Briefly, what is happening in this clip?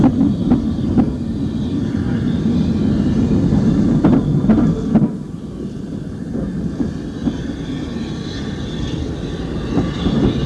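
Small steam locomotive working under a bridge, with chuffing exhaust and wheel and rail clatter.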